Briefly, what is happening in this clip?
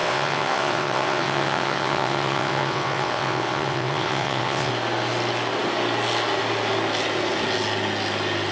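A pulling tractor's diesel engine running hard under full load as it drags a weight-transfer sled down the track. Its note sinks gradually lower as the pull goes on and the sled loads it down.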